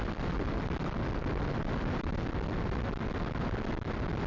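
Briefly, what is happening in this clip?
Steady rushing wind noise on the microphone of a moving 2010 Triumph Bonneville T100 motorcycle.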